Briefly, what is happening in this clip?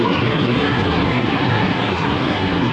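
Ocean surf: a steady, continuous roar of waves breaking on rocks.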